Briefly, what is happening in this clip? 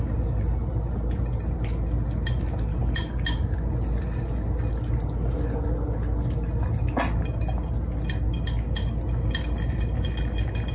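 Yorkshire terriers eating together from one bowl: wet, sloppy mouth sounds and many small clicks and clinks against the bowl, with a few louder clinks scattered through.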